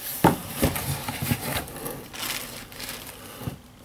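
Paper packaging rustling and crinkling as hands lift a card off tissue paper inside a cardboard box, with several sharper crackles.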